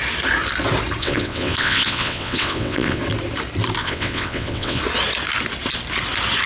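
A person eating peanuts: quiet chewing and crunching, with irregular small clicks.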